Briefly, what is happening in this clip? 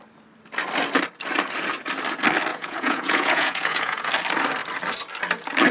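Ratchet chain binder clicking as it is cranked to tighten a tie-down chain.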